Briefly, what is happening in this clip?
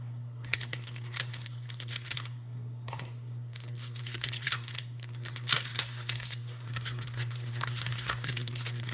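Plastic shrink wrap crinkling and crackling as it is peeled by hand off a bath bomb, in irregular bursts with short pauses. A steady low hum runs underneath.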